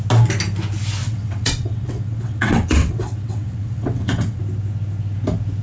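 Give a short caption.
Kitchen clatter: a series of separate knocks and clicks as metal kitchenware and a stand mixer are handled.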